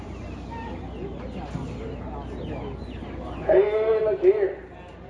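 A rooster crows once, loud and about a second long, about four seconds in, over chickens clucking and the murmur of a crowd.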